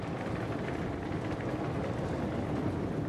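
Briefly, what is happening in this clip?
Metro station escalator running while being ridden down: a steady mechanical noise with faint scattered clicks.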